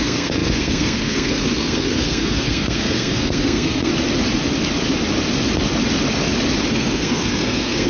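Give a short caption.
Steady rush of a swollen creek flowing fast over rocks, with a few faint clicks and knocks scattered through.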